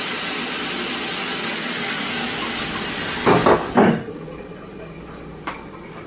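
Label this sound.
pouring water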